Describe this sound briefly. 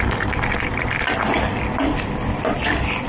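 Wooden spatula stirring chicken, gizzards and liver through a thick garlic sauce in a pan, with a steady sizzle of the food cooking and scattered scrapes and knocks of the spatula against the pan.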